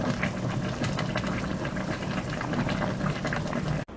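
Soy-sauce braising liquid with pork back ribs bubbling hard in a stainless-steel pot, a dense crackle of small popping bubbles. It cuts off abruptly near the end to quiet room tone.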